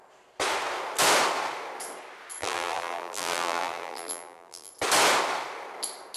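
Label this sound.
pistol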